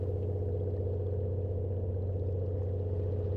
Breskens, Nederlands - Ferry leaving the harbour
On the Breskens harbour, a ferry is leaving. Princess Maxima boat is crossing the river and going to Vlissingen.